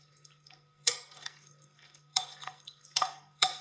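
Metal spoon clinking against a glass bowl while stirring raw chicken pieces into a thick pesto marinade. About four sharp, ringing clinks come at uneven intervals, with softer scraping ticks between them.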